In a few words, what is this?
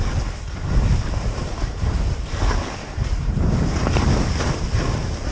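skis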